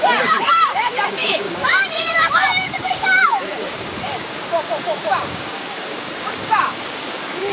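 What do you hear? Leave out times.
Water spilling over a small concrete weir into a pool, a steady rush.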